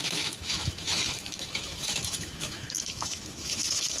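Mulch rustling and crackling as it is tipped and spread by hand around the base of a terrarium plant, in short irregular spells.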